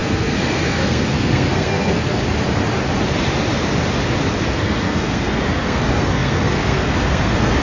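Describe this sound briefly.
Steady rushing noise of sea wind and ocean surf.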